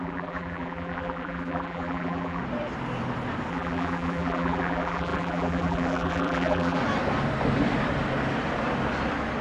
Belfast, UK - Belfast City Hall
Recording of pedestrians and little amount of vehicle traffic in the area. This is five days after the new Lockdown 2 in Belfast started.
21 October 2020, 19:42